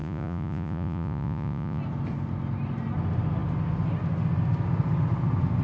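Tender boat's engine idling with a steady low hum that grows slightly louder, while the boat waits to depart.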